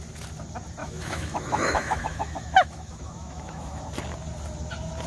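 Chickens clucking, with a quick run of short clucks about two seconds in and a single sharp falling call a little later.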